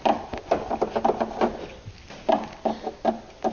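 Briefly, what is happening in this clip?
Upper radiator hose being twisted and worked off its plastic radiator neck by hand, where it is stuck on its O-ring.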